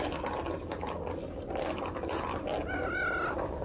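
A cat batting at a plastic ball-in-track toy: irregular clicks and rattles of the ball and plastic under its paws. About three seconds in, the cat gives a short, high-pitched chirp.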